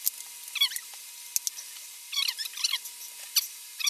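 Plastic laptop bottom cover being pressed shut onto its clips: short squeaks that slide down in pitch, about a second in, a cluster between two and three seconds and again near the end, with a few sharp clicks.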